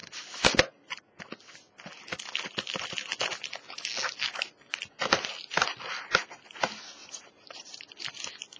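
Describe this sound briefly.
Plastic wrapping crinkling and tearing, with cardboard rustling, as a Pokémon trading card booster box is unwrapped and opened by hand. The crackling is irregular and continuous, with a few sharper snaps.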